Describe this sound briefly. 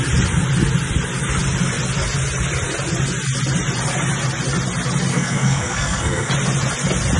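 A steady low mechanical hum under a constant rushing noise.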